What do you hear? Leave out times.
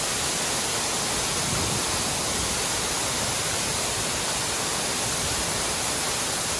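Waterfall pouring: a loud, steady rush of falling water.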